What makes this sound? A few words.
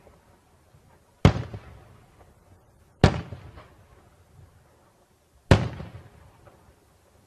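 fireworks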